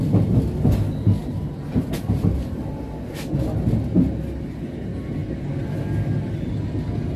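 Passenger train running out of a station, its wheels rumbling and clattering over the rail joints and points of a crossover. Uneven knocks and a few sharp clicks come in the first half, then the sound settles into a steadier rumble.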